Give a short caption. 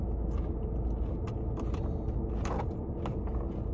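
A person chewing a mouthful of food with her lips closed, soft wet clicks now and then, over a steady low hum inside a car.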